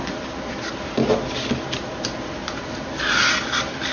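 String being pulled through a punched hole in a card-stock book cover, a short rasping rub near the end, with light paper handling and a few faint taps before it.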